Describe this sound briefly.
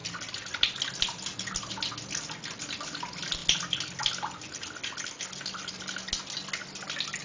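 Water running from a hose and splashing onto a small homemade bottle turbine, a steady hiss broken by irregular splashes and drips.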